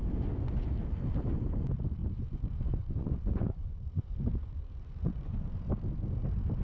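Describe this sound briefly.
Wind buffeting the microphone while cycling: loud, gusty rumble.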